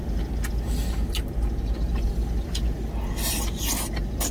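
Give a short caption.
Wooden chopsticks clicking irregularly against a stainless steel lunch container while someone eats.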